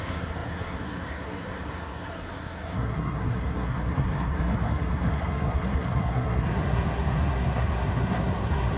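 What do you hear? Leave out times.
Two GE diesel-electric locomotives, a Canadian Pacific AC4400CW with a 16-cylinder 7FDL and a Union Pacific ES44AC with a 12-cylinder GEVO, throttling up under load. A deep engine rumble grows steadily louder.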